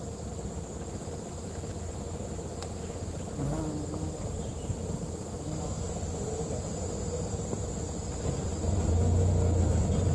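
Steady high-pitched insect chorus of crickets or cicadas, with the low rumble of an engine underneath that grows louder about nine seconds in. A sharp knock near the end.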